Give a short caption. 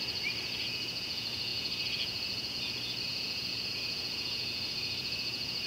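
Steady high-pitched chorus of night insects at a waterhole.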